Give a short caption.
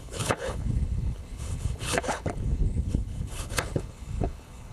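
Kitchen knife slicing and dicing tomatoes on a wooden cutting board: irregular knocks of the blade hitting the board, with a steady low rumble underneath.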